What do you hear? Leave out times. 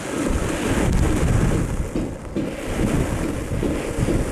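Hands squelching and sloshing a wet, gritty grey sand slurry in a basin, with irregular wet crackles and splashes.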